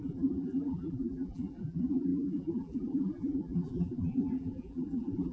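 Jet airliner cabin noise in flight: the steady, low-pitched noise of the engines and rushing air, heard inside the cabin.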